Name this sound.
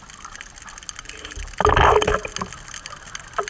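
scuba bubbles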